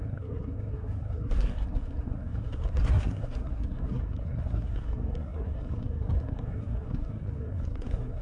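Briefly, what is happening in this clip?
BMW R1250RS's boxer-twin engine running on the road, picked up by a recorder inside the rear seat bag.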